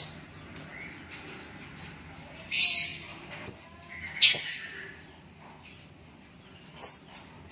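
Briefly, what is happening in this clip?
A 24-day-old lovebird chick giving short, high chirps at irregular intervals.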